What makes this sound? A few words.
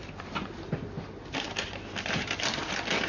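pouring liquid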